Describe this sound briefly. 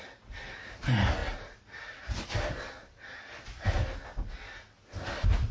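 Hard, irregular breathing and panting from exertion during jump lunges, with dull thuds of bare feet landing on a carpeted floor at each jump.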